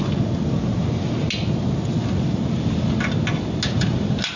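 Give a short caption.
Steady low hum in the background, with scattered small plastic clicks and knocks as MPO fiber connectors are handled and pushed into the ports of a fiber chassis blade.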